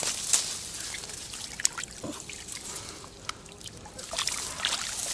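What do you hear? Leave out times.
Water splashing and trickling at the shore's edge as a freshly caught fish is put into a keep net, mixed with the crackle and rustle of dry reed stems.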